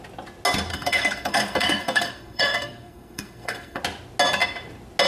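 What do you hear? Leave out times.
Potato masher clinking against a glass bowl while mashing boiled potatoes.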